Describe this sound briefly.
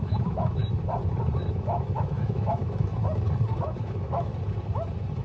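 Zebra herd galloping, a dense low rumble of hoofbeats.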